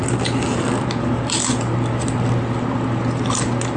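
A person chewing a crunchy snack close to the microphone: a few crisp crunches, the loudest about one and a half seconds in.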